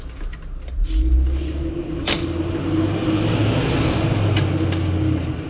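A low rumble with a steady hum. It builds about half a second in and fades near the end, and one sharp click comes about midway.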